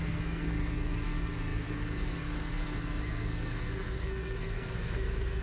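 Emco Maximat V13 manual metal lathe running, a steady mechanical hum and whir that holds even throughout.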